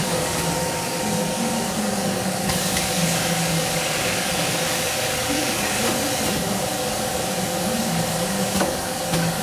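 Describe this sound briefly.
Pronto end papering machine running: a steady mechanical hum and clatter with a low, cycling rattle, and spells of hissing air from its pneumatic cylinders.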